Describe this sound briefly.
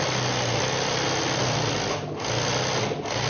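Industrial sewing machine doing free-motion embroidery.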